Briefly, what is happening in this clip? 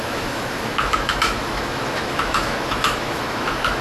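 Computer keyboard typing.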